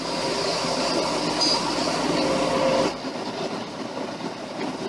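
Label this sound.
excavator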